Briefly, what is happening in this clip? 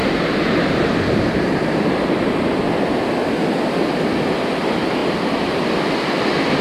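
Ocean surf breaking and washing up on a sandy beach: a steady rush that swells and eases.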